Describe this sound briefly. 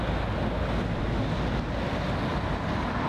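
Road traffic passing close by.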